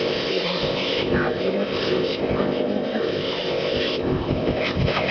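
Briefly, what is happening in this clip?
250-class motocross bike engine revving hard, heard from the rider's helmet camera. Its pitch rises and falls again and again with throttle and gear changes, with other bikes' engines close by.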